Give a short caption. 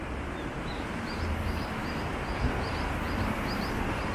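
Road traffic on the loop bridge overhead: a steady rumble and hiss of passing vehicles that slowly builds in loudness.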